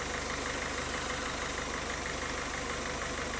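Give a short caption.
Peugeot 407 1.6 HDi diesel engine idling steadily while running on injection-cleaning fluid fed through a closed circuit. A hiss ('fshfsh') comes from the turbo, because the turbo hose is left disconnected.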